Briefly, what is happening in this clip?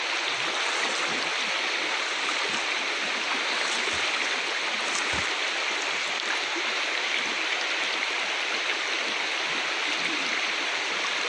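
Shallow river running fast over rocks: a steady rush of flowing water.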